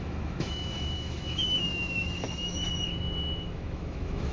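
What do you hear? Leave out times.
City bus running, heard from inside the passenger cabin: a steady low rumble of engine and road noise.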